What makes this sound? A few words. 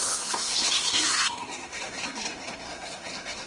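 toothbrush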